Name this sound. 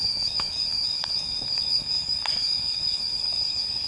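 campfire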